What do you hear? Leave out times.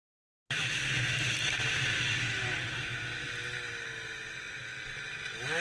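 2004 Polaris RMK 800 snowmobile's two-stroke twin engine revving up under throttle.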